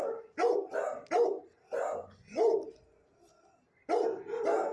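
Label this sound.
dog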